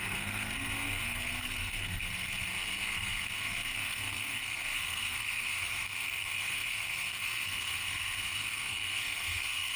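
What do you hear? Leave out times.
Honda Civic being driven hard on a race track, its engine running under a steady loud rush of wind and road noise.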